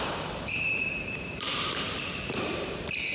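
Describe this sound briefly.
Badminton rally: four sharp racket strikes on the shuttlecock, each ringing out in the hall's echo, with two brief high shoe squeaks on the court floor between them.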